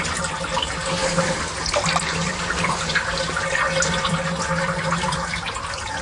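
Water trickling and dripping steadily into an aquaponic fish tank, with a faint low hum underneath.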